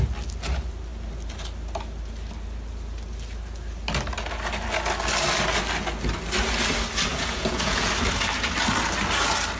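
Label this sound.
snow shovel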